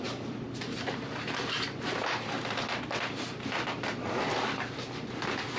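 Handling noise of a nylon insulated carry bag being worked around a portable chest refrigerator: uneven rustling and clicking, with one sharp knock about two seconds in.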